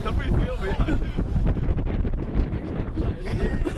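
Wind buffeting the microphone, a steady low rumble, under a group of people talking nearby.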